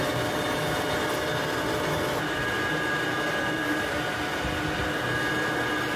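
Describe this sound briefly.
Metal lathe running while drilling into a spinning workpiece under coolant.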